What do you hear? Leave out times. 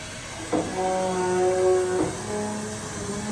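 Axis servo motors of a 1998 Haas VF-8 vertical machining center whining as the machine traverses under a short program, the pitch jumping in steps from one move to the next.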